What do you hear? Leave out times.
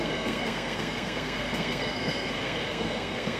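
Freight train of container flat wagons rolling through.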